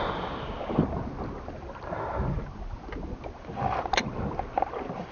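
Water lapping against the hull of a small fishing boat at sea, with wind on the microphone. A few faint knocks come about four seconds in.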